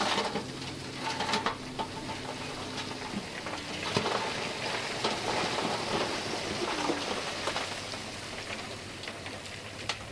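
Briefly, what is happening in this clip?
Diesel dump truck's engine running while a load of broken stone slides and clatters out of its raised tipper bed.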